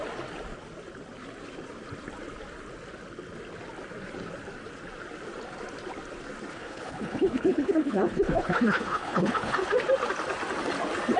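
Shallow river running over rocks, a steady rush of water. From a little past halfway, close irregular splashing and sloshing as people move through the water.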